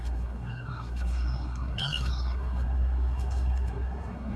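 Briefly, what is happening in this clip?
A kitten meowing: about six short, high-pitched meows in quick succession during the first two-thirds, over a low background rumble.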